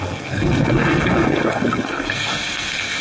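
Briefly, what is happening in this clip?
Scuba diver breathing through a regulator underwater: a hiss with each inhalation.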